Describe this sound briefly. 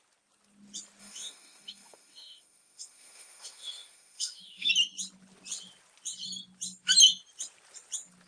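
Australian bush birds calling in a dawn chorus.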